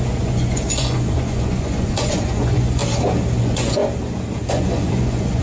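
Scattered light clicks and metal taps, about six of them, from a fork against an aluminium pot of boiling baby potatoes, over a steady low hum.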